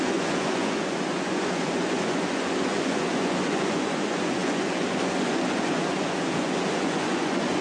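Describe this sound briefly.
An IRT subway train of R62A cars standing at the platform with its onboard equipment running: a steady, loud hiss with a hum beneath it.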